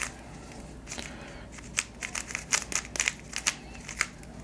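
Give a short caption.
Moyu YS3 M ball-core 3x3 speed cube being turned fast during a solve: quick runs of plastic clicking and clacking as the layers snap round, in bursts with short pauses between them. The cube is lubed with Vortex on the core and Controlius and Martian on the pieces, and is still breaking in.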